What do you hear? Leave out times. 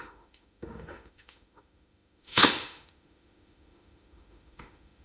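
A liquid-filled rubber balloon is squeezed over a bowl of slime. Soft rubbery handling sounds come first.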